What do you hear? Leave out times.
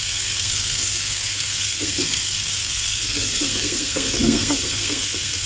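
Mince meatballs sizzling in shallow oil in a nonstick pan, a steady frying hiss. A few soft clicks come from the fork turning them.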